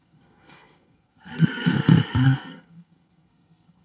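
A man's breathy sigh, about one and a half seconds in and lasting just over a second, broken into a few voiced pulses. A faint breath comes before it.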